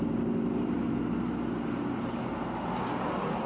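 A vehicle engine's low, steady hum that fades over a few seconds.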